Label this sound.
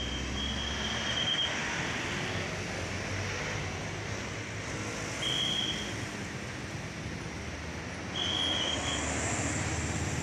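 whistle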